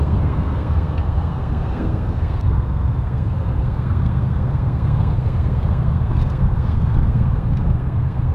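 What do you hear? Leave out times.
Steady low rumble of idling outboard boat engines, mixed with wind on the microphone.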